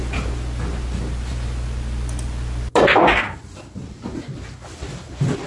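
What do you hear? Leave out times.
Pool shots on a billiard table.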